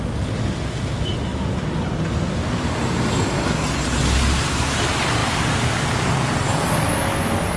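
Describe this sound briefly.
Cars driving along a flooded street.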